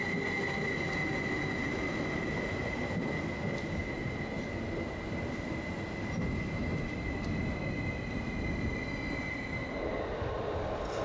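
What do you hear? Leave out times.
Electric passenger train running past the platform, with a continuous rumble and an occasional clack over the rail joints.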